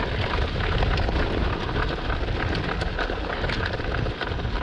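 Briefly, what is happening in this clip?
Mountain bike riding fast down wet dirt singletrack, heard from a camera mounted on the bike: a steady rush of wind and tyre noise with rattles and knocks from bumps along the trail.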